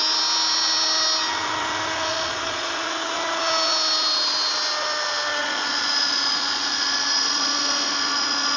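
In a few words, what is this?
router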